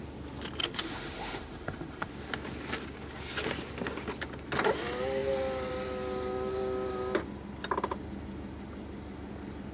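A car's electric power window motor whines steadily for about two and a half seconds, starting with a sharp click and stopping abruptly. Scattered clicks and knocks come before it, and a quick rattle of clicks follows just after.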